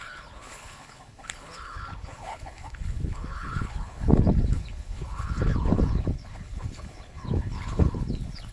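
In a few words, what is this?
poultry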